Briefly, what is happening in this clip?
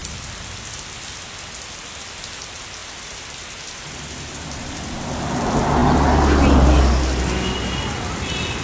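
Rain and road-traffic ambience: a steady hiss of rain on a road with vehicles passing.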